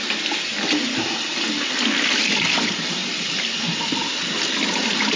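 Water running from the tap into a kitchen sink and down the drain, a steady rush with two louder surges, about one and a half seconds in and again near the end.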